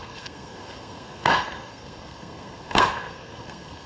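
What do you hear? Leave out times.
Fiskars X17 splitting axe chopping kindling from a log on a chopping block.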